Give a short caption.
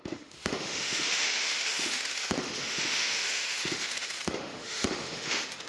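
Consumer fireworks going off: a rapid, irregular series of launch thumps and bangs from aerial shells and bursts.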